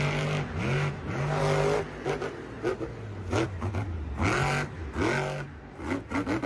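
Monster truck's supercharged V8 engine revving hard, its pitch climbing and dropping again and again as the truck wheelies and jumps on an arena dirt track.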